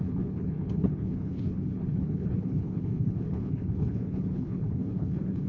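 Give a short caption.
Cabin noise inside a taxiing Airbus A330-300 (Rolls-Royce Trent 700 engines): a steady low rumble with a constant hum.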